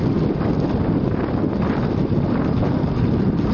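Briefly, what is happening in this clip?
Steady, loud wind buffeting a handlebar-mounted action camera's microphone as the bicycle rides along, with a rumble of riding noise underneath.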